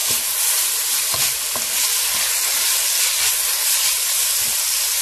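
Sliced onions frying in hot oil in a pan, a steady sizzle, stirred with a wooden spatula that gives a few light taps.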